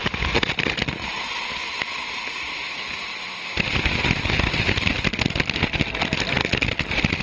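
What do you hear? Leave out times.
Whitewater of a canyon waterfall pouring and splashing over a body-worn camera as its wearer goes down through the falls, buffeting the microphone.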